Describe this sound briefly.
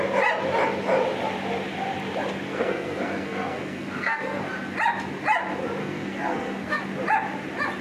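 Dogs barking and yipping in many short bursts, over a steady low hum.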